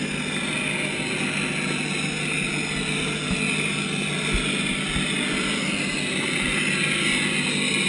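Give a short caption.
Steady underwater hum and hiss picked up by a submerged camera.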